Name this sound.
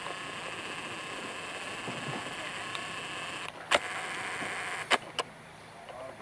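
camera zoom motor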